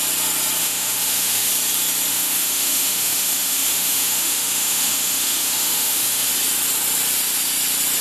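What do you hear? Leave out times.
Homemade band sawmill running steadily, its small gasoline engine driving the band blade through a log.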